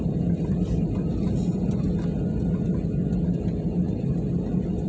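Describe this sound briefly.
Steady cabin rumble inside an Airbus A320-family airliner taxiing along the runway after landing: engines at low thrust and wheels rolling on the runway, with a steady low hum.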